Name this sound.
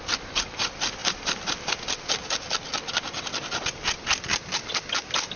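scale scraping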